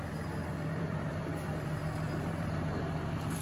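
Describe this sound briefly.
A tractor's diesel engine running steadily at low revs.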